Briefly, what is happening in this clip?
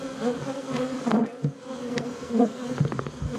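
Honey bees from an opened hive buzzing in a steady drone close by. Short clicks and light knocks come through now and then as wooden frames are handled.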